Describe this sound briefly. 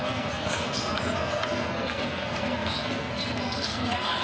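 Basketball game sound in an arena: a ball being dribbled and bounced on the hardwood over steady crowd noise and voices. The crowd gets louder around a shot at the basket.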